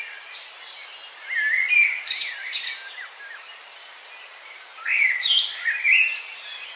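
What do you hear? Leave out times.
Birds chirping and calling in bouts of short, quick notes.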